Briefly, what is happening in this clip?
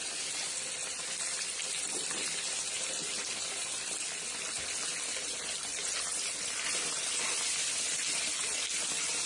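A whole block of paneer frying in hot oil in a kadai: a steady sizzle that slowly gets quieter.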